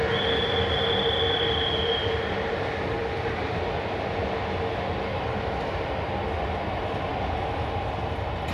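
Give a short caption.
Train moving slowly through the station tracks: a steady rumble.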